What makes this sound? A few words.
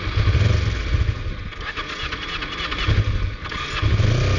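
motorcycle engine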